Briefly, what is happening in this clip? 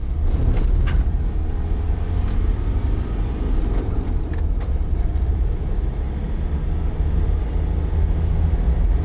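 Land Rover Defender 90's 2.2-litre four-cylinder turbo-diesel engine running steadily while the vehicle is driven, with a low, even drone of engine and road noise.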